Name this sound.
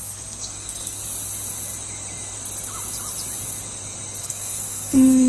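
yawn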